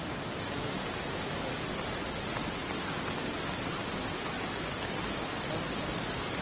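Ravana Falls in spate, a heavy flow of muddy water pouring down its rock tiers: a steady, unbroken rush of falling water.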